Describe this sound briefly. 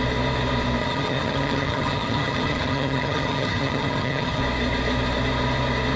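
Touring autocross race car's engine heard from inside the cockpit, loud throughout.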